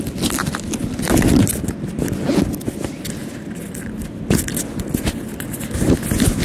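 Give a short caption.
Close handling noise: irregular rustling, scraping and knocking as the rider moves and handles gear on the stationary motorcycle.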